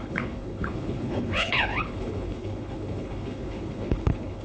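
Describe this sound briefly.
Indian ringneck parrot vocalising at its reflection in a mirror: short chirps.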